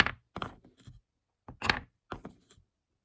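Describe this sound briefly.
Wooden balls clacking against a wooden scoop, bowl and cups as they are scooped up one by one and dropped into the cups.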